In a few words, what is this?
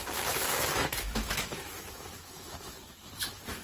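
clothing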